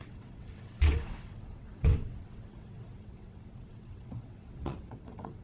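Two sharp knocks about a second apart, then a few light clicks: hand tools and rifle parts being handled and set down.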